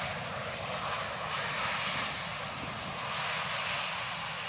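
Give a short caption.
Jet engine noise from a Boeing 737-800's CFM56-7B turbofans during the landing roll on the runway.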